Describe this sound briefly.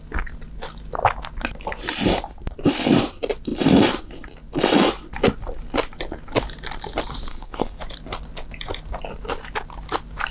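Close-miked eating of cold bibim noodles with crisp toppings: continuous chewing and crunching bites.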